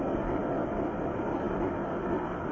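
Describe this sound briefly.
Dense, steady rumbling noise drone, heavy in the low and middle range with little treble, from a dark ambient noise recording.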